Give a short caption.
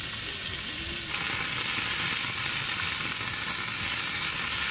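Chicken thigh skewers sizzling on a small ridged grill plate over a gas burner.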